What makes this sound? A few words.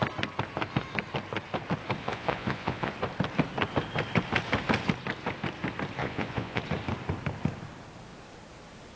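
horse hooves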